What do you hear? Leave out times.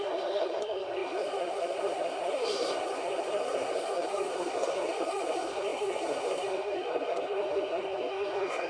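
Simulated diesel engine sound from an RC model truck's sound module, played through its small onboard speaker, as the radio-controlled tipper truck drives up a gravel slope.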